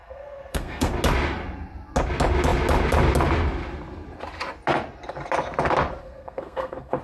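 Sharp taps and knocks of a small brass hammer driving a brass screwdriver to chisel the old rubber insulator out of a Yamaha GT80 carburetor. The taps start about half a second in, come thickest in the middle and again toward the end.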